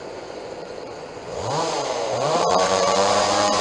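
Two-stroke chainsaw revving up about one and a half seconds in, dropping back briefly, then revving again and held at steady high revs.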